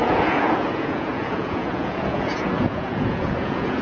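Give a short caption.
Steady rushing noise of vapor venting around an RS-25 rocket engine on its test stand before ignition.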